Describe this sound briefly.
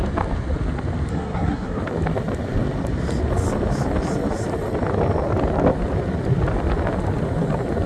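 Steady wind buffeting on the microphone of a moving scooter, mixed with the rumble of the ride.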